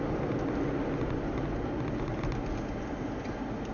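Steady engine and road noise inside a moving car's cabin, with a couple of faint ticks about halfway through.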